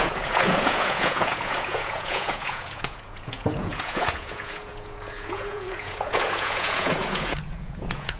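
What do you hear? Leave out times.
Water splashing and sloshing as children swim and thrash about in an above-ground pool.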